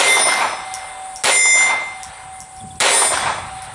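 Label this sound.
pistol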